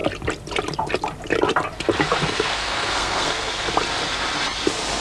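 Spilled liquid trickling and dripping in quick, uneven plinks. About two seconds in, this gives way to the steady hiss of a welding torch, with a few faint crackles.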